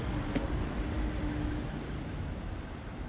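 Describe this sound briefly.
Outdoor urban ambience: a steady hiss of road traffic with a low rumble underneath.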